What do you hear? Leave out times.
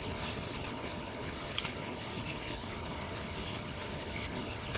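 Steady, high-pitched insect chorus, two constant trills.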